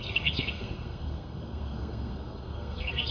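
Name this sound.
bird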